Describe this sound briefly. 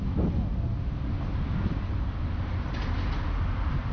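Steady driving noise from a car moving along a paved street: tyre and engine rumble, with wind buffeting the microphone.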